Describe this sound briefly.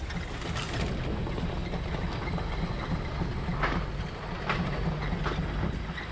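Off-road 4x4's engine running as it drives over a rough dirt track, a steady low rumble with wind buffeting the microphone and a few knocks and clicks from the vehicle jolting.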